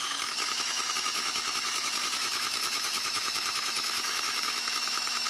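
Cordless drill running continuously under load, drilling the head off a stripped bolt, with a steady high whine over a fast chatter; its pitch sags slightly as it goes.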